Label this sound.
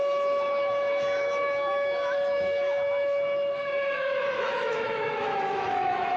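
siren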